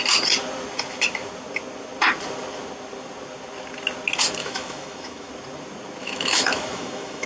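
Small scissors snipping slits into the edge of a strip of cardstock: about four faint, crisp snips a couple of seconds apart.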